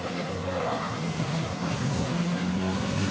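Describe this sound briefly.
Diesel engines of several racing trucks running together as they drive past in a group, their overlapping engine notes drifting slowly up and down in pitch.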